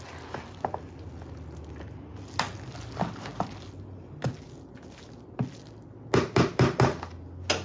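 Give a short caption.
A spoon stirring a thick casserole mixture in a plastic bowl, knocking and scraping against the bowl in scattered clicks.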